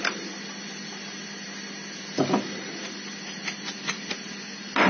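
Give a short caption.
A few sharp clicks and taps of metal handling as a freshly cut key is released from the clamp of a Silca Ninja Total key-cutting machine and picked up.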